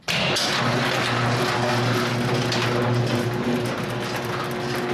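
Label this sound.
garage door opener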